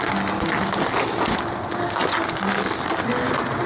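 The plastic wrapping of a compressed peat moss bale crinkling and rustling as a child grips and heaves at it. There is one sharper knock about one and a half seconds in.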